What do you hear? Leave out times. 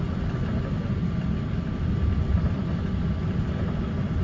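Steady cabin noise inside an Airbus A380 moving on the ground: a low, even rumble of the aircraft rolling with its engines at low power.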